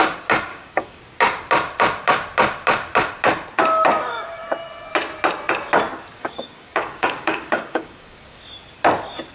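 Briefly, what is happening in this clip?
Wooden mallet driving a wood chisel into a timber board to cut a joint.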